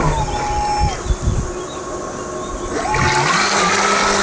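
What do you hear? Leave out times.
Electric motors of a CamaraD Atom radio-controlled bait boat whining, their pitch stepping up and down with the throttle.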